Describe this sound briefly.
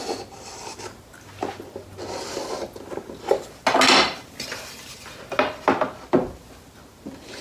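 Drawing on a board.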